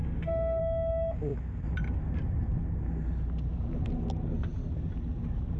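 A fishing boat's engine running with a steady low hum. About half a second in, a single steady beep sounds for about a second, and a few light clicks follow.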